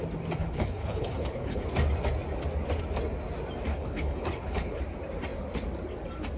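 Narrow-gauge passenger train's carriages rolling past close by: a low rumble with irregular sharp clicks of the wheels over the rail joints.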